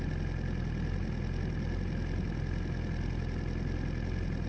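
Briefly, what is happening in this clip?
Motorcycle engine idling steadily, a low, even engine note.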